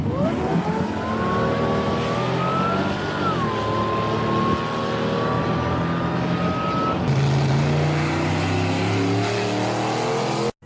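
Supercharged GM 3800 V6 of a Pontiac Fiero revving hard under acceleration, with a high whine that climbs with the revs, dips at a gear shift about three and a half seconds in, then climbs again. About seven seconds in it gives way to a lower, steadier engine running, and the sound drops out briefly near the end.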